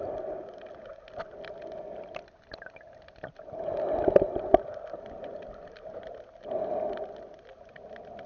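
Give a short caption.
Muffled underwater sound picked up by a submerged camera.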